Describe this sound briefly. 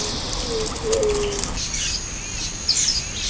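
Outdoor wildlife ambience that changes abruptly a few times.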